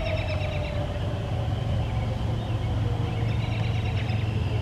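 A distant outdoor warning siren winding down, its single tone sliding slowly lower, over a steady low hum. Birds chirp in short quick trills near the start and again in the second half.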